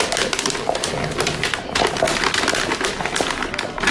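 Wrapping paper crinkling and rustling as it is folded and pressed around a gift box, with many irregular sharp crackles.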